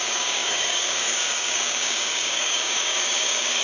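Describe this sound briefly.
Corded circular saw running steadily while cutting through exterior lap siding along a marked line.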